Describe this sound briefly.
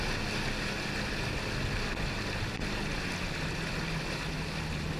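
Small aluminum boat under way on a lake.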